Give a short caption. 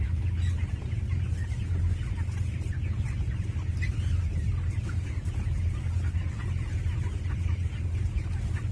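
A large flock of 23-day-old broiler chickens in a closed house, many birds clucking and calling at once in continuous chatter. A steady low hum runs underneath.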